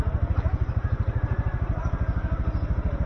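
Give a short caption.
Small motorcycle engine easing off as the bike slows.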